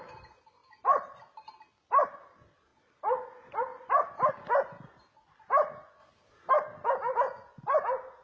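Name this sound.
dog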